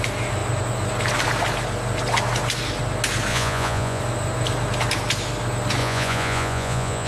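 Cheese curds and whey sloshing and splashing as two steel curd forks are pushed through them in a stainless-steel vat, with scattered sharp clinks of metal. A steady low machine hum runs underneath.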